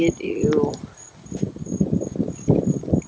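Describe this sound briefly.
Goats grazing right against a wire fence, with short crackly sounds of grass being cropped and a few brief voice-like calls.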